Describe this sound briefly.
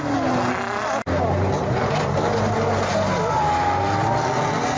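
Several banger racing cars' engines revving hard together, their pitches rising and falling over each other, with tyre and track noise.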